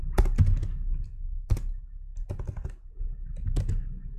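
Computer keyboard keystrokes: separate key clicks typed in an irregular scatter, a few close together and then a pause, as a line of code is entered.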